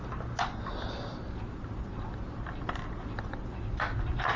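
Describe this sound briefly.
Handling noise.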